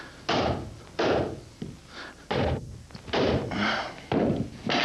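Hammer driving nails into wood: a run of about eight blows at an even pace, a little faster than one a second, each with a short ring, some lighter than others.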